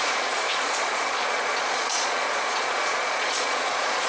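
A few faint, scattered clicks from a computer keyboard, about five in all, the loudest about two seconds in, over a faint steady room hiss.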